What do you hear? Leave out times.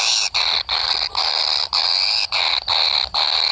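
Kingfisher chick making harsh, rasping calls while it waits for its parent.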